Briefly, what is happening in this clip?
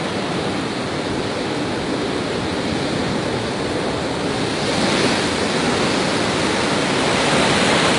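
Heavy storm surf crashing against and over a pier.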